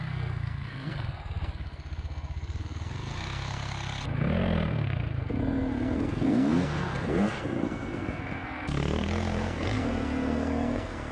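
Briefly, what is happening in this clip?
Enduro dirt bike engine under way on a rough trail.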